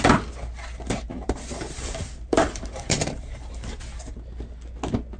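Handling of boxes on a tabletop: a sharp knock just after the start, two more about two and a half and three seconds in and a lighter one near the end, with rubbing and shuffling between.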